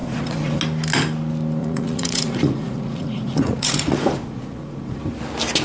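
Socket ratchet and a second wrench tightening a large nut on a suspension upright: scattered metal clicks and clinks, the sharpest about a second in, over a steady low hum.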